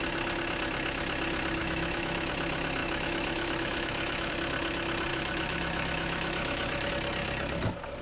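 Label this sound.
forklift engine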